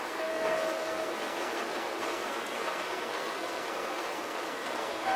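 Two-note descending station PA chime over steady station hiss. A low note sounds just after the start, closing one chime, and a higher note near the end begins the next.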